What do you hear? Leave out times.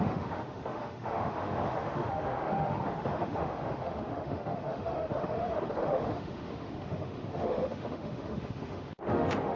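Wind rushing and buffeting over the microphone of a phone riding on a moving motor scooter, with the vehicle's running noise underneath.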